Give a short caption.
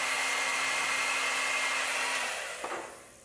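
Handheld hair dryer running on full blow, a steady rush of air with a thin whine.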